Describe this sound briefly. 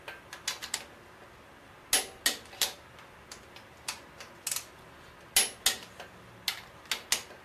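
Click-type torque wrench on cylinder head bolts being taken to the final 80 ft-lb torque setting.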